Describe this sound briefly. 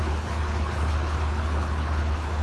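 Bus engine driven hard at a steady cruising speed, a loud even low drone heard from inside the saloon, with road and tyre noise over it.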